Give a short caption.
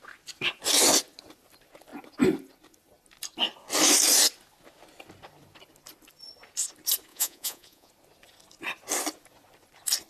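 Close-miked eating sounds: chewing and crunching with many small wet clicks, and a few louder bursts as noodles are slurped.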